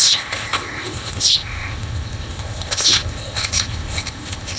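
Knife cutting into a raw potato held in the hand, chopping it small: several short, crisp cutting strokes about a second apart, with a few light clicks between.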